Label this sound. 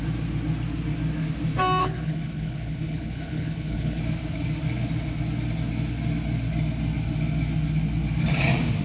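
car engine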